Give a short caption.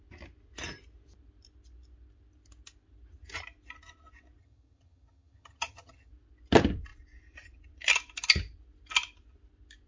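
Small metal parts of a Paslode gas nailer clinking, clicking and knocking as they are handled and fitted back together, with a few louder knocks and quiet gaps between.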